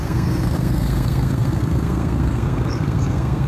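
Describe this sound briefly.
Road traffic passing through a city intersection.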